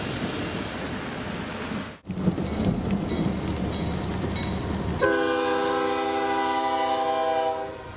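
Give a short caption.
Freight train of autorack cars rolling past, with a steady rumble and wheels clattering over the rail joints. After a cut there is a lower rumble.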